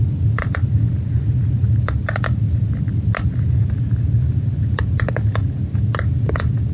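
Silicone pop-it push-bubble fidget being pressed, its bubbles popping in a series of short sharp pops at an uneven pace, several in quick pairs or runs of three or four.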